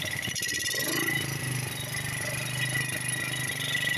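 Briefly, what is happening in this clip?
Small single-cylinder motorcycle engine, a Suzuki Shogun FL125, running at idle: a steady low hum under a thin high whine.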